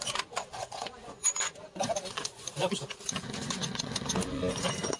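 Indistinct voices with scattered clicks and clinks, and a denser low noise during the second half that stops shortly before the end.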